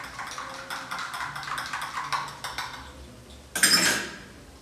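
Small, irregular clicks and clinks of a plastic baby bottle being handled as its cap is screwed on, then a short, louder burst of noise about four seconds in.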